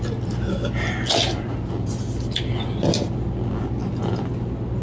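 Plastic candy-bar wrapper crinkling as it is opened, a few short sharp crackles with the loudest a little over a second in.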